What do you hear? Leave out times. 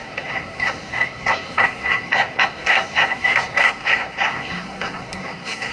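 Metal clicks and clanks from the roller chain and sprocket mechanism of a QM4-45 mobile concrete hollow block machine being worked by hand.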